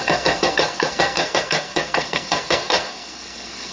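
Wooden cutting board rapped repeatedly against the rim of a cooking pot to knock diced onions off into it: a fast, even run of sharp knocks, about six or seven a second, that stops abruptly about three seconds in.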